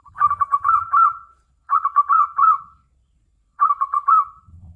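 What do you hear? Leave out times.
Zebra dove (local perkutut) singing its rapid, staccato coo.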